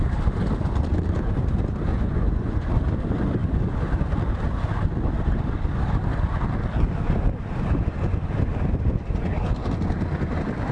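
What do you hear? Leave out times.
Steady rumble and clatter of a miniature ride-on railway train's wheels running along the track, heard from on board a passenger car.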